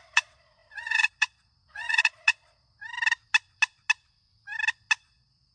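Long box turkey call clucking: the paddle is jerked sharply across the box, giving about a dozen short, separate clucks, mostly in quick pairs, imitating a turkey's cluck.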